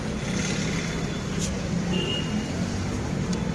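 Street traffic noise: vehicle engines running steadily, with a short high-pitched tone about two seconds in.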